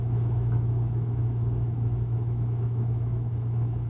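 A steady low hum with faint background hiss; no distinct handling sounds stand out.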